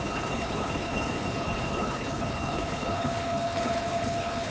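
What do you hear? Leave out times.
Steady helicopter cabin noise with a few high steady tones.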